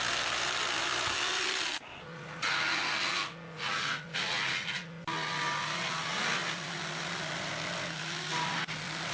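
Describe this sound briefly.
Electric jigsaw cutting through wooden pallet slats: a steady buzzing saw with a high whine, stopping briefly and restarting a few times.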